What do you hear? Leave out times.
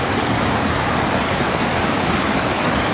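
Waterfall and rocky creek rushing: a steady, even rush of water that grows slowly louder.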